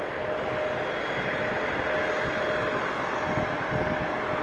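Boeing 737-800's CFM56 turbofan engines running up for takeoff: a steady rushing jet noise with a faint steady whine that comes and goes.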